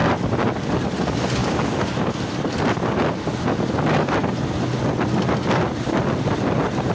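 Wind buffeting the microphone at the window of a moving bus, in uneven gusts, over a steady low hum of the bus and the road at speed.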